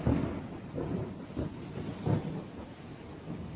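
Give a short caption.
Steady heavy rain.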